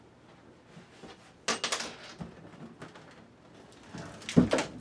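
A cut-out section of tiled plywood floor being worked loose and lifted out of its opening: short sharp knocks and scraping of wood, a couple about two seconds in and a louder knock with a dull thud near the end.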